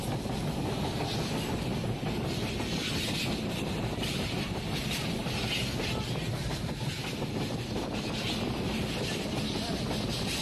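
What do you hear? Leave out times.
Kamayani Express passenger train running at speed over a long river bridge, heard from on board: a steady, loud noise of wheels on rails.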